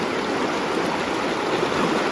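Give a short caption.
Steady rushing of a fast, shallow river flowing past its gravel bank.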